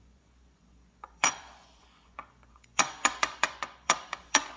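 Hard plastic cube fidget toy clacking against a stone countertop: one sharp click, then a quick run of clicks about five a second near the end.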